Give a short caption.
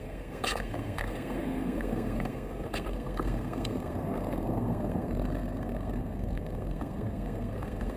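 Bicycle rolling over paving stones, heard through a ride-mounted camera: a steady rumble of tyres and wind on the microphone.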